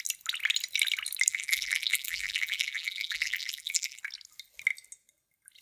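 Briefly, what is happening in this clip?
Cucumber juice dripping and trickling into a bowl as grated cucumber is wrung out in a cotton kitchen towel, with the cloth rustling and squelching.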